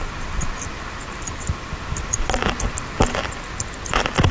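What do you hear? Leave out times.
Sharp clicks and knocks picked up by an underwater camera.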